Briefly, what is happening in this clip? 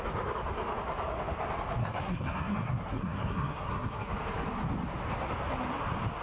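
Steam train running along the line, a steady rumble of the locomotive and the wheels on the rails.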